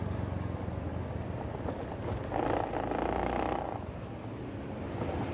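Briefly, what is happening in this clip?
Steady road noise of riding a motorcycle through traffic: engine rumble mixed with the hiss of passing vehicles.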